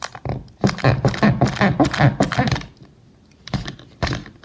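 A small plastic tool jabbing and scraping into a toy dinosaur's body, a quick run of clicks and scratches, then a pause and a few more.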